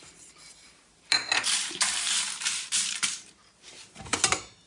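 Dry roasted whole spices, mostly coriander seeds with bay leaves and star anise, rattling and sliding across a wide bowl as it is tipped toward a grinder. The seeds make an even rattle for about two seconds from a second in, then a few light knocks follow near the end.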